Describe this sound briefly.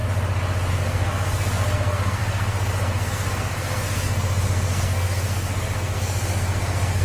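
Steady low mechanical hum of the SL Paleo Express train, heard from inside a passenger coach, with an even rumble over it.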